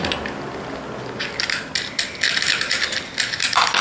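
Small plastic and metal construction-kit parts being handled: a sharp knock, then an irregular run of light clicks and rattles from about one and a half seconds in, ending in another knock.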